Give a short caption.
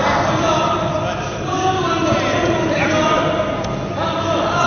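Voices calling out during a wrestling bout, with a few dull thuds of bodies on the mat.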